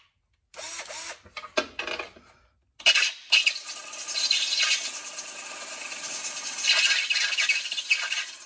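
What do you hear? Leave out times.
Cordless drill with a stepper bit cutting a hole through a BMW E36 metal valve cover.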